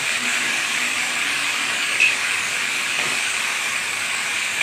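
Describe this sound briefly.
Steady sizzling of food frying in hot oil in steel pans on a gas stove.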